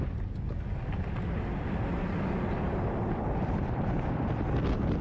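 Steady road and wind noise from a Tesla Cybertruck driving at speed: tyre roar and rushing air, with wind buffeting a microphone mounted low on the outside of the truck.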